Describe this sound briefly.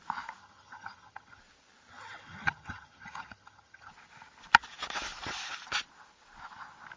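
Irregular crunching and scraping close to the microphone: footsteps on gravelly dirt and rubbing on the camera as it is carried.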